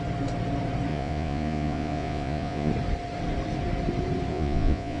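Steady machine hum and hiss with a constant whine over it, and a couple of soft knocks about three and five seconds in.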